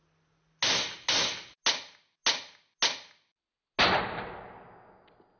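Five sharp bangs about half a second apart, then after a pause a sixth, loudest bang that rings out for nearly two seconds: the pyrotechnic charge of a car seatbelt pretensioner firing.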